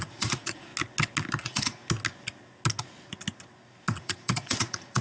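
Typing on a computer keyboard: a quick run of key clicks, a brief pause a little past halfway, then more typing.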